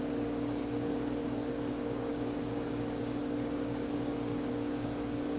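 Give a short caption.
A steady electrical or mechanical hum with two held tones over a low rumble and hiss, unchanging throughout.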